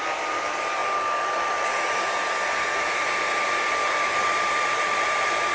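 Hair dryer with a diffuser attachment running steadily: a rush of air with a steady high whine from its motor.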